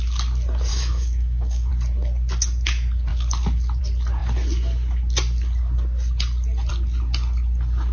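Close-miked eating: biting and chewing, with many short scattered mouth clicks and smacks, over a steady low hum.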